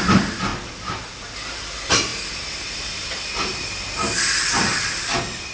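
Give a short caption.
Steam locomotive hissing.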